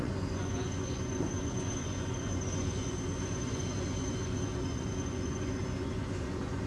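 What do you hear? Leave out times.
ER9M electric multiple unit humming steadily, a low electrical drone with rumble.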